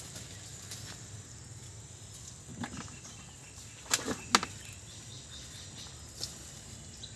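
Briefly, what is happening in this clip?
Cucumber vines and leaves rustling, with sharp snaps and clicks at irregular moments, several times over, as cucumbers are picked off the stems.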